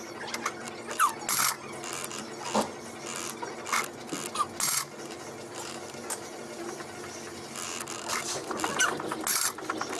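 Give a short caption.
Loaded barbell and iron plates in use during a heavy deadlift set, giving irregular sharp metallic clicks, knocks and rattles.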